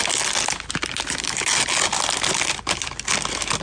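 Plastic candy wrappers crinkling as the packages are handled, with irregular crackles that are densest in the first second.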